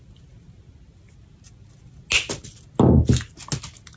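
Wire cutters snipping through the taped wire stems of a paper-flower cluster: one sharp snap a little past halfway. Close, short handling noise follows just before the end as the cutters are put down.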